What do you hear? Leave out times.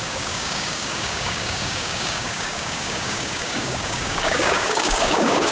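Shallow stream water running over a riffle as a steady rush.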